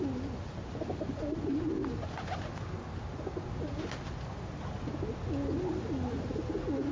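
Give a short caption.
Domestic pigeons cooing: repeated low, warbling coo phrases come in clusters throughout, with a few short sharp clicks in between.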